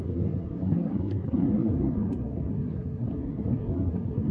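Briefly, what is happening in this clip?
Jet airliner cabin noise from a window seat during descent: a steady low rumble of the engines and airflow.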